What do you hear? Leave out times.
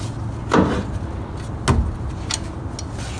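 Irregular metallic clinks and knocks as an upper control arm and its bolts and tools are handled and fitted to the truck's frame.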